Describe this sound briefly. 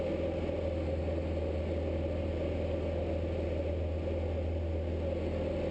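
Single-engine light airplane's piston engine and propeller at takeoff power, heard from inside the cabin as a loud, steady drone with a deep hum underneath, during the takeoff and initial climb.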